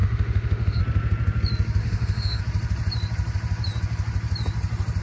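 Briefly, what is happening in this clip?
Small engine running steadily with an even low beat.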